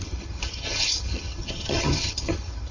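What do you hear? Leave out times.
Bent gouge (kliukarza) hollowing the bowl of a cedar spoon: an irregular run of short scraping cuts, steel shearing through wood, with the odd sharper knock. The cedar is cutting stubbornly and resisting the blade.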